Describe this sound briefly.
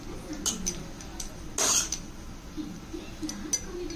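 Steel spoon clinking against a stainless-steel bowl and scraping a soft vegetable filling across a slice of bread: scattered light clicks.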